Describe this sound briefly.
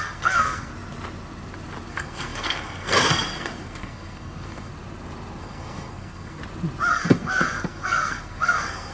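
A crow cawing.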